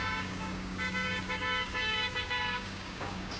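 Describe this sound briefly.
Vehicle horns honking in road traffic over a steady low drone.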